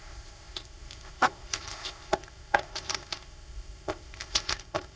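Scattered, irregular clicks and crackles, starting about one and a half seconds in, over a steady low hum.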